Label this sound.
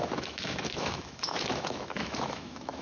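footsteps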